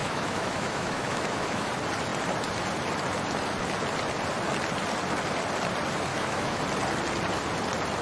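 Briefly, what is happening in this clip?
Rain falling steadily on surfaces: an even, unbroken hiss without thunder.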